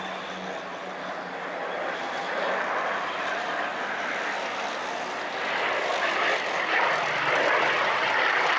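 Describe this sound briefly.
A Hawker Hurricane IIc's Rolls-Royce Merlin V12 engine and propeller heard from the ground as the fighter flies past.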